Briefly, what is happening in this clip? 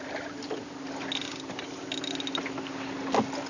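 Small boat motor running with a steady hum as the boat moves slowly over calm water, with water lapping and a few sharp knocks.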